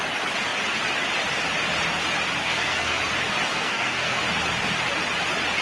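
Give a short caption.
Steady background hiss with a faint low hum underneath.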